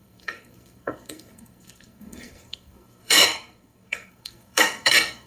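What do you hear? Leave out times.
Metal forks tossing spaghetti in cream sauce on a plate: scattered clinks and scrapes of the forks against the plate.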